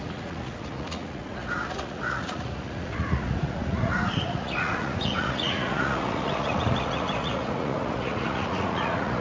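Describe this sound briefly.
Crows cawing again and again in short calls, often two or three in quick succession, over a steady low background rumble.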